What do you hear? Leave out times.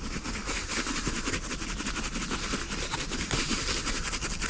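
A steady rushing noise.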